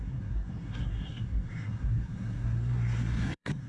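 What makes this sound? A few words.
diesel engine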